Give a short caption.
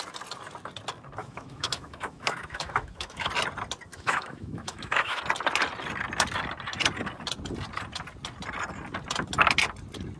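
Footsteps crunching and clattering over loose talus rock, stones clinking against each other and trekking-pole tips striking stone in an irregular run of sharp clicks.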